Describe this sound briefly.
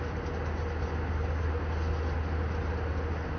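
Airbus A321 cabin noise in flight: a steady rush of engine and airflow noise over a strong low hum.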